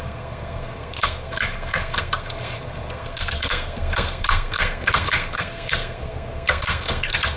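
Computer keyboard keys being pressed: irregular single clicks and short quick runs of taps, starting about a second in, over a faint low hum.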